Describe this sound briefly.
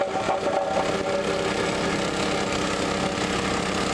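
Gas-engined vibratory plate compactor running steadily as it compacts a fresh hot asphalt patch: a steady engine drone over a fast vibrating rattle.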